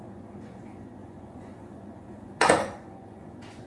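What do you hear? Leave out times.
Metal spoon clinking and scraping against a ceramic mixing bowl and metal mini muffin tins while quiche mixture is spooned into the cups.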